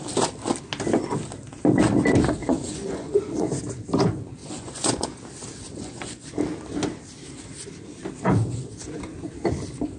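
Rusty Reed bench vise being cranked open and shut by its handle, its freshly oiled screw and sliding jaw clunking and rattling in irregular knocks, loudest about one and a half seconds in. The vise is being worked in to loosen it up.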